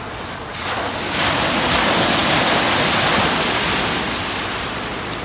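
Small ocean waves breaking and washing up a sandy beach. The rush of surf swells about half a second in and slowly eases off.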